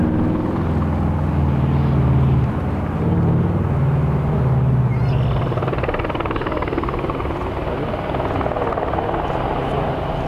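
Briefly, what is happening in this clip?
A de Havilland Canada DHC-3 Otter's single propeller engine droning as it flies past and climbs away, its pitch falling slowly.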